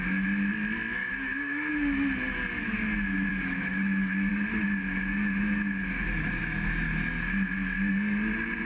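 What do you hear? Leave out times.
Formula SAE race car's engine heard from on board, its pitch rising and falling again and again as the car accelerates and slows between cones. A steady high whine runs under it throughout.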